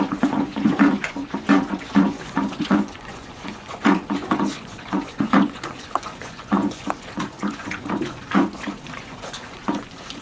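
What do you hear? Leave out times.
A litter of puppies lapping and chewing food from bowls.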